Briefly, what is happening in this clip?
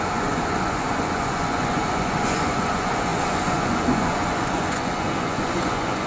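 Running noise inside a Mugunghwa passenger coach at the rear of a moving train: a steady rumble of wheels on rail with a faint even hum and a few light ticks.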